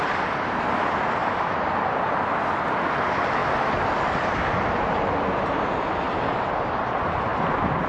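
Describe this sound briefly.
Road traffic: cars and SUVs driving past on a multi-lane boulevard, a steady rush of tyre and engine noise.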